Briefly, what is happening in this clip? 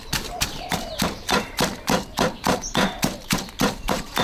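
Stone pestle pounding dried red chillies and other curry-paste ingredients in a stone mortar.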